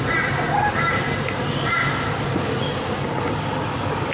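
A crow giving a run of faint short calls, about one a second, that stop about two seconds in.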